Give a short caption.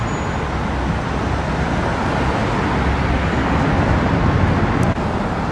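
Steady road traffic noise from passing cars and buses.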